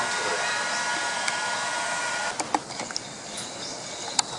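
Steady outdoor background noise with faint, even high tones at first. About halfway through it turns a little quieter and a few sharp clicks sound.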